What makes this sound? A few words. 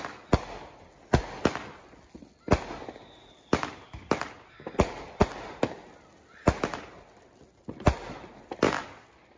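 fireworks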